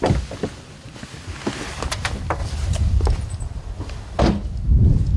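A car's rear side door slammed shut with one loud thunk about four and a half seconds in, amid smaller knocks and rustling as the child climbs out.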